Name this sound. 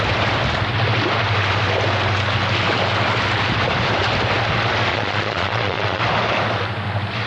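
waves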